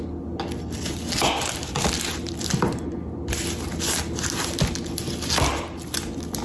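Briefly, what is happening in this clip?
Papery skin being peeled and torn off a sweet onion, crinkling, with irregular knocks and scrapes of a kitchen knife against a plastic cutting board.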